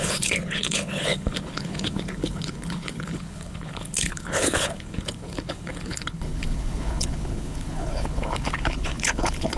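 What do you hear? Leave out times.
Close-miked eating sounds: crisp, crunchy bites into corn on the cob coated in sauce, with chewing and wet mouth sounds between them.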